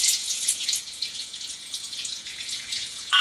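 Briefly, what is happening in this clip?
Beaten eggs sizzling in hot oil, a hiss that starts loud and fades as the egg begins to set.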